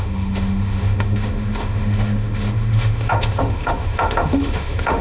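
Hand tools scraping and clicking against metal hose fittings, with a cluster of sharp, irregular clicks in the second half, over a steady low hum.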